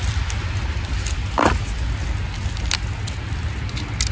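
Plastic action-figure parts handled as a chest piece is pressed on: one sharp click about one and a half seconds in, then a few faint ticks.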